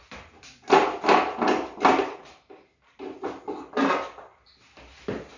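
Plastic water trough of a Tormek wet sharpener being handled and pulled out from under the wheel, scraping and knocking against the machine in a few short bursts.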